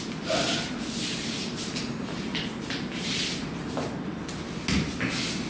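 Wing Chun partner drill: clothing rustles and feet shuffle as arms and hands meet, with sharp slaps of contact. The loudest slap comes a little after four and a half seconds in.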